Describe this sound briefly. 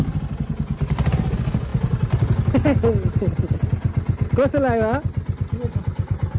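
Motorcycle engine idling with a fast, even putter.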